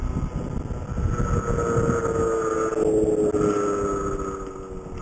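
Small 49cc CAG two-stroke scooter engine running at part throttle around 4,000 RPM, its note sagging slowly as the scooter loses speed, with wind noise on the microphone. Near the end the engine note grows louder and fuller.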